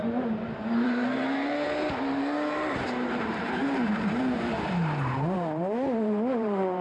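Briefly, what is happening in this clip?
Rally car engine at high revs as the car climbs toward a hairpin.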